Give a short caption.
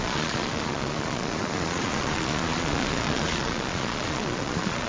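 Whitewater rapids of the Ötztaler Ache rushing: a loud, steady wash of water noise.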